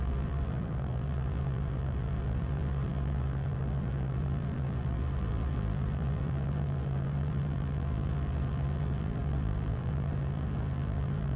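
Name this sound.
aircraft engine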